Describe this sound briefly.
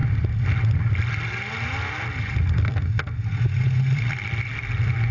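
Demolition derby car's engine running very loud through short open exhaust stacks that come straight up through the hood, revving up and down as the car drives.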